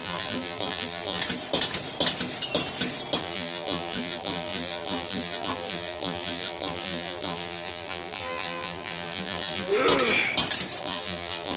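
Metal spatula and ladle clanking and scraping against an iron wok in quick repeated strokes as noodles are tossed over a high gas flame, with a steady hiss of frying. A brief voice cuts in about nine and a half seconds in.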